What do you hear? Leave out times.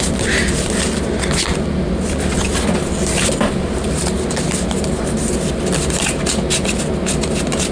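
A deck of tarot cards being shuffled and handled by hand: faint soft card rustles and scattered light taps.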